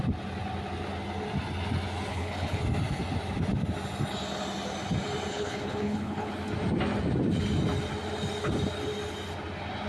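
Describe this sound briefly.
Hitachi hydraulic excavator's diesel engine and hydraulics working steadily as it loads soil fill into a dump truck.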